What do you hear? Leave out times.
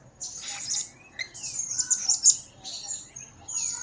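Blue-crowned hanging parrot (serindit) calling.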